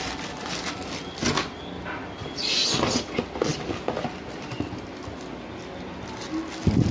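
Crinkling of small clear plastic bags being handled and opened, with scattered clicks and taps of plastic mount parts. A sharp tap comes about a second in and a brief rustle of plastic about a second later.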